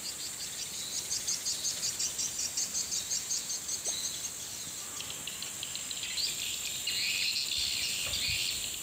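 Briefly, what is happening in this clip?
Edible-nest swiftlets chirping and twittering, high and rapid, from the birds and the swiftlet house's call-sound lure.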